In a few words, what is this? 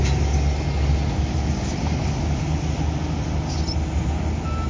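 bulldozer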